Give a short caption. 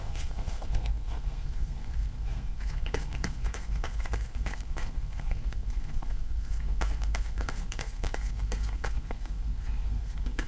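A tarot deck being shuffled by hand: a quick run of small card flicks and clicks.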